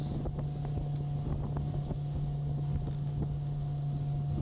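Speedboat under way at speed: its engine drones steadily, with rushing water and wind buffeting the microphone.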